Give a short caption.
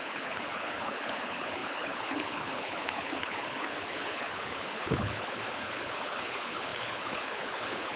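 River water running after rain, a steady even rush of flowing water.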